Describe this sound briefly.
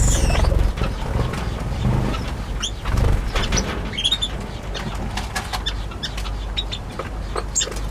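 Small aviary finches and canaries giving short, scattered chirps and calls, with wing flutters as birds fly between perches and nest boxes.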